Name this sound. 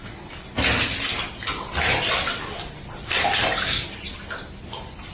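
bathwater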